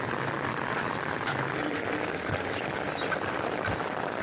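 Steady rain falling on open floodwater and wet ground.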